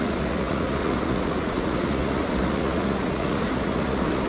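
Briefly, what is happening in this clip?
Steady rushing noise of a flowing river, with wind rumbling on the microphone.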